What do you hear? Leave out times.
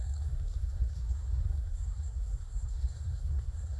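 Forest ambience: a steady low rumble.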